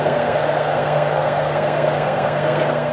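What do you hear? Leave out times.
UHF gold concentrator table running: a steady machine hum and vibration from the shaking deck.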